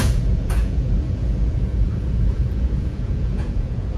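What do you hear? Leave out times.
Steady low rumble of a Metra commuter train in motion, heard from inside the passenger car, with a few sharp clicks scattered through it.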